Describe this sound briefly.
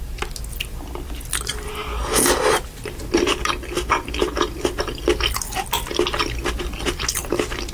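Wet chewing and lip-smacking of boiled shrimp in butter sauce: dense small clicks and squishes throughout.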